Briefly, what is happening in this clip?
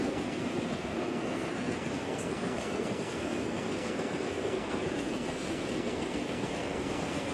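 Freight train of open-top wagons passing close by, its steel wheels running over the rails in a steady, loud noise.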